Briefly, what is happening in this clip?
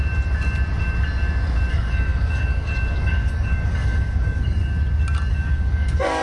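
BNSF diesel locomotive's air horn sounding the grade-crossing signal as the train approaches the crossing: four blasts, the first and last the longest. Under it runs the steady low rumble of the locomotives' diesel engines.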